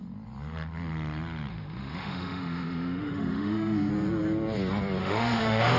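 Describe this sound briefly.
Motocross dirt bike engine revving hard around a track, its pitch climbing and falling again and again with throttle and gear changes.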